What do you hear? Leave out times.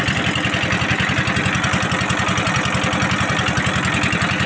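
Boat engine running steadily, with a fast, even chugging that holds without change.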